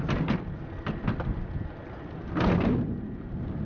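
Wind buffeting the microphone of a bicycle moving at speed, a steady low rumble with short rushes of noise and a louder gust about two-thirds of the way in.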